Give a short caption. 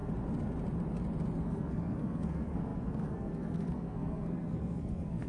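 Airbus airliner's jet engines at takeoff power, heard inside the passenger cabin: a loud, steady rumble with a low hum as the plane climbs out.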